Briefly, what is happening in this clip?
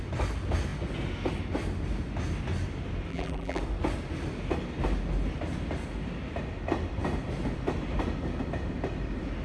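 Container flatcars of a departing freight train rolling past, their wheels clicking over the rail joints over a steady rumble. The clicks come faster and louder as the train gathers speed.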